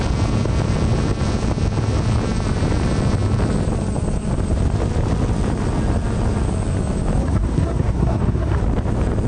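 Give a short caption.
DJI Phantom quadcopter's motors and propellers whirring steadily as it hovers and flies, with a whine of several tones that shifts in pitch as it manoeuvres, and wind noise on the microphone.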